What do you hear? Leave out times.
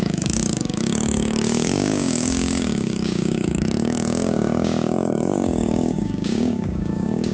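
Small motorcycle engine running close by, its pitch swelling up and down as it is revved, with some clatter.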